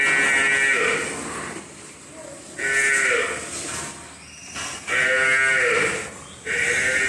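Water buffalo calling in the milking shed: four drawn-out calls of about a second each, separated by short pauses, the first already under way at the start.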